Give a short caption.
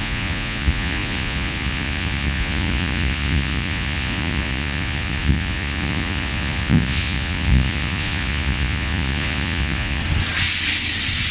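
Steady machine-shop machinery noise.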